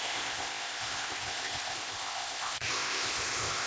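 Chicken, onion and spices sizzling in a frying pan: a steady hiss that jumps louder after a sharp click about three quarters of the way through.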